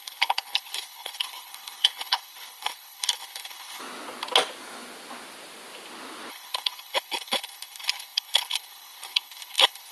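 Scattered small clicks and taps from a 1:32-scale die-cast toy semi truck being handled, its parts clicking as they are worked and its hood swung open near the end. One sharper click comes a little before halfway.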